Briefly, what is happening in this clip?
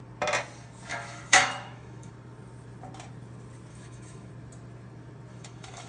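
Hands handling soft cookie dough and a metal baking sheet: scattered light taps, knocks and short rustles.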